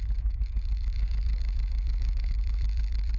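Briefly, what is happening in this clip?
Inboard engine of a snekke, a small Norwegian open motorboat, running steadily at low speed, heard as a deep continuous rumble.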